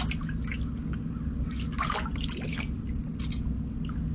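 Water dripping and trickling in short, scattered drops over a steady low hum, with a slightly louder splash about two seconds in.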